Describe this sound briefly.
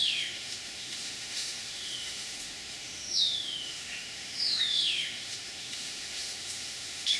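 Birds calling.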